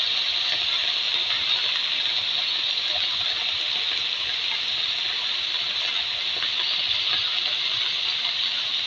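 Tomatoes and oil frying in a pan under a fresh heap of green and red spinach leaves: a steady, even sizzle with a few faint crackles.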